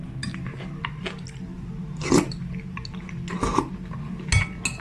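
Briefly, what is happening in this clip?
Close-up eating sounds: a man biting and chewing crunchy raw green onion and spoonfuls of bean soup.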